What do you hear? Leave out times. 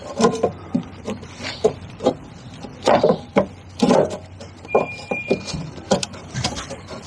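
Irregular clicks, knocks and rubbing as a plastic scraper blade is pushed and worked by hand into place on the bottom of a Honda HS snow thrower's housing.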